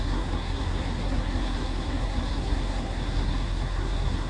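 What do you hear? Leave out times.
Diesel engine of a DAF CF recovery truck idling steadily at close range.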